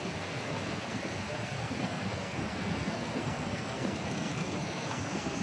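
Steady rushing outdoor background noise with a faint, thin high-pitched tone held throughout; no distinct events stand out.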